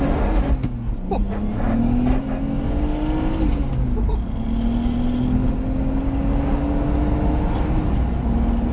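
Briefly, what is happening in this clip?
Turbocharged BMW M54B30 straight-six heard from inside the cabin, pulling away and accelerating through the gears: the engine note climbs steadily and drops back at each of three upshifts.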